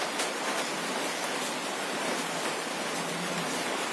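Steady, even hiss of background noise with no distinct event.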